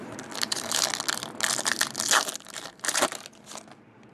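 Foil wrapper of a Fleer Retro basketball card pack being torn open and crumpled by hand: loud crinkling for about three seconds that stops near the end.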